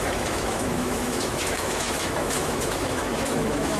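Low bird cooing in short repeated phrases over steady room noise.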